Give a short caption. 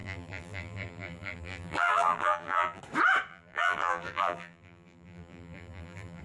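A Chihuahua barking in short sharp barks.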